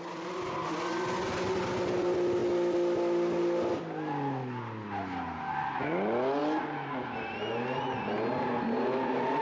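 Rally car engine at high revs, then lifting off about four seconds in with the pitch falling, and revving up again in repeated rising runs through the gears from about six seconds. A brief wavering tyre squeal comes around eight seconds in.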